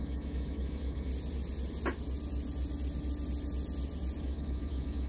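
Steady cab noise of an EMD SD40-2 locomotive: the 16-cylinder two-stroke diesel's low pulsing rumble under a constant hiss, with one short click about one and a half seconds in.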